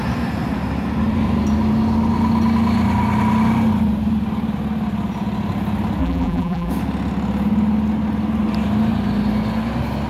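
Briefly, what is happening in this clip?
Fire trucks' diesel engines running steadily.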